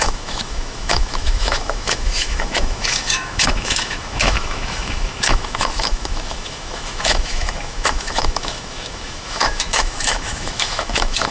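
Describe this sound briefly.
A spade digging into garden soil: many short, sharp chops and scrapes of the blade at an uneven pace as a small planting hole is dug.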